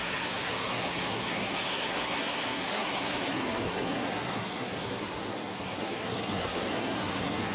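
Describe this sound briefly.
Breaking ocean waves.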